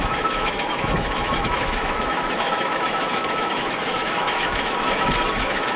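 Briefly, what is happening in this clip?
Steam traction engines on the move.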